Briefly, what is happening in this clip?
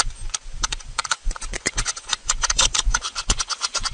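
Flat-bladed screwdriver working the spring-loaded screws that hold a desktop PC's CPU heatsink down: a run of faint, irregular small clicks and scratches.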